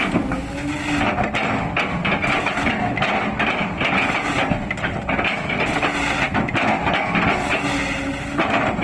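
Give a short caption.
Excavator engine and hydraulics working under load, with a wavering whine, while the bucket chops an oil palm trunk into chips, giving many sharp cracks and knocks of splitting wood.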